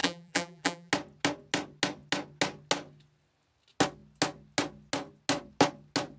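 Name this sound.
hammer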